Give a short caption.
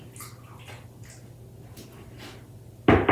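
Knuckle knocks on a hard surface used as a dog's sit cue.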